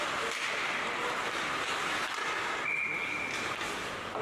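Ice hockey play on a rink: skate blades scraping the ice under a steady arena hiss, with sharp clacks of sticks and puck, three of them standing out. A short high steady tone sounds a little before three seconds in.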